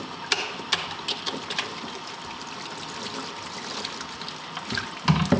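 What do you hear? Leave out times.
Hot water running from a sink faucet and splashing as a boiled deer skull is rinsed out, with a few knocks and clatters.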